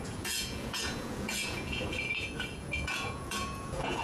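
Steel spatula scraping and clinking on an iron tawa as dried coconut slices are stirred and dry-roasted, in repeated strokes about twice a second.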